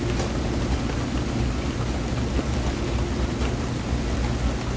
Soundscapes > Nature
Heavy rain and rumbling thunder.